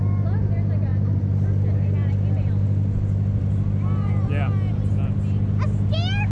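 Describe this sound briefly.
Farm tractor engine running at a steady speed while towing a hay wagon: a constant low drone, with children's voices over it.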